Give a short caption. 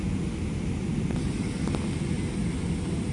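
Steady low roar of a Boeing 777-300ER's GE90 engines and rushing airflow, heard inside the passenger cabin on final approach.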